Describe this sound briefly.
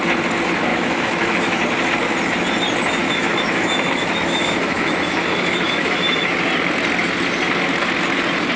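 Marion Model 21 electric shovel's motor-generator set running: a steady electric hum over continuous mechanical running noise, unchanged throughout.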